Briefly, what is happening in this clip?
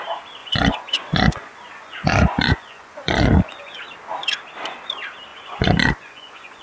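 Domestic pigs grunting: a dozen or so short grunts in irregular succession.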